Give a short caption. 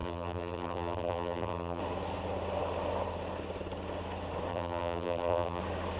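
NH-90 NFH twin-turbine helicopter hovering low and manoeuvring, its rotors and turbines running with a steady, loud beat and whine that does not let up.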